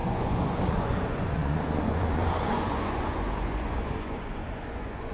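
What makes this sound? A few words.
wind noise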